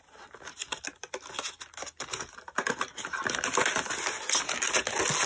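Cardboard packaging being handled: a small cardboard box scraping and tapping as it is worked out of a tightly packed gift box, with crinkling wrapping paper. The rapid little clicks and rustles are sparse at first and get busier and louder about two and a half seconds in.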